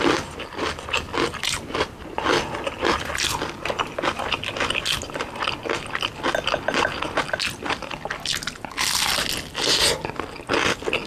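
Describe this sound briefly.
A person chewing crispy deep-fried street food: a continuous run of irregular crunches and crackles as the food is bitten and chewed, with a few louder crunches along the way.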